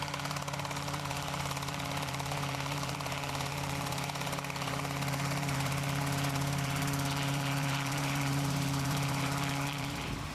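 Small light helicopter hovering low, its engine and rotors running with a steady, even tone. The sound stops abruptly about a second before the end.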